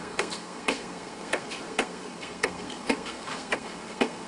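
1846 Chauncey Boardman ogee shelf clock's brass movement ticking, a little under two ticks a second, with the gaps alternating short and long. The uneven beat comes from the clock being tilted off level, which puts it out of beat.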